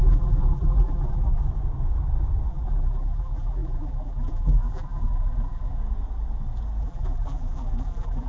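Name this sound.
car interior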